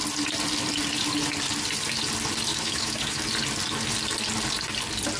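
Batter-coated paneer and vegetable kebab skewers shallow-frying in hot refined oil over low heat: a steady sizzle dotted with fine crackles.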